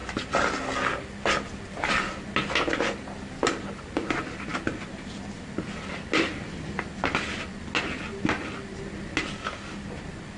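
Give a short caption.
Plastic spatula scraping thick semolina cake batter out of a plastic mixing bowl: soft, irregular scrapes and taps against the bowl's sides, a few sharper knocks among them.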